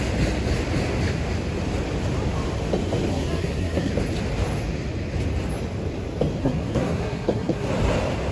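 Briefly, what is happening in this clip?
Freight train of autorack cars rolling past: a steady rumble of steel wheels on rail.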